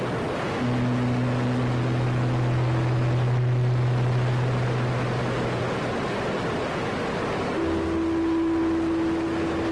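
Loud, steady rushing of fast river water, with sustained low droning notes laid over it. The notes shift a few times: a new pair comes in about half a second in, the lowest drops out around five and a half seconds in, and a higher note enters about seven and a half seconds in.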